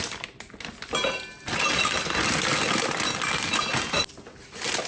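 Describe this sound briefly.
Disposable plastic piping bag crinkling and rustling in gloved hands in irregular bursts as it is cut and a piping tip is fitted.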